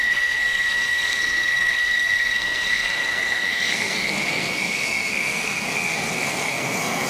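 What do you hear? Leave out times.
F-16 fighter jet's turbofan engine at taxi power: a steady, high whine over a hiss.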